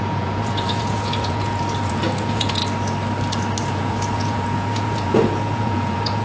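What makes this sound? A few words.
frying oil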